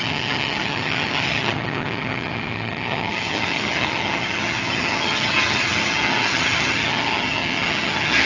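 Paint spray gun hissing as it sprays white enamel, over the steady hum of the air compressor feeding it. The hiss stops for about a second and a half around one and a half seconds in, when the trigger is let go, then resumes.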